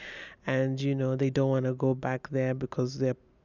… after interviewing the media consultant and journalist Samba Yonga on her role as co-founder of the Women’s history museum in June, I managed to catch up with Samba for a more extensive interview on her personal story; actually it was the very last day and even hours of my stay in Zambia… so here’s an excerpt from the middle of the interview with Samba, where she lets us share into her view back home from London and, her reflections and research about the Zambian and wider expat community abroad…
listen to the entire interview with Samba Yonga here:
Lusaka Province, Zambia, 12 December 2018, 11:50